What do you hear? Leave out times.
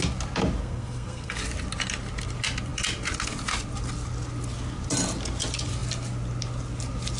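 Scattered small plastic clicks and taps as a Logitech G Pro Wireless mouse's shell is fitted back together and its bottom screws are driven in with a small screwdriver, over a steady low hum.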